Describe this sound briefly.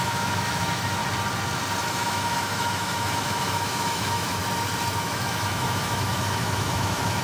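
Diesel-electric locomotives of a loaded coal train running steadily under power, heard from a vehicle pacing the train: a low engine drone with a steady high whine over it.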